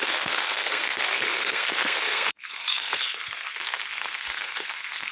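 Heavy rain falling: a steady hiss with the patter of many drops. A little under halfway through it cuts out for an instant and comes back somewhat quieter.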